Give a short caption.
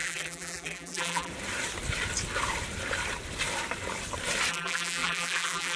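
Hands working raw fish pieces in a clay pot.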